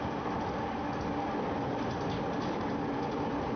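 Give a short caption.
Running sound inside a JR 209 series 3100 electric train car with MT73 traction motors and GTO-VVVF control, cruising at a steady speed. It is a steady rumble and hum whose pitch holds level, with wheel clicks over the rail joints now and then.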